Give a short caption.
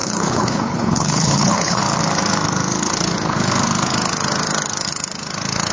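Twin-engine tiller air-propulsion unit of an aeroboat (SAPSAN-18B-2D: two small petrol engines, 18 hp together, turning a 1250 mm wooden propeller) running warmed up under way. The engine note rises and falls again and again as the revs change.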